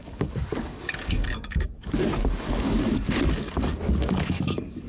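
Cardboard rustling and scraping, with a few sharp knocks and clinks, as a heavy refrigeration scroll compressor is hauled out of its box and set down on concrete.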